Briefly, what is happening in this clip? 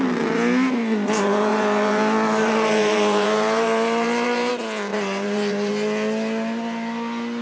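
Rally car engines at full throttle on a gravel stage.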